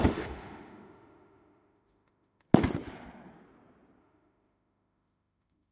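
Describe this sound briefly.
M240B 7.62 mm machine gun firing three short bursts of a few rounds each.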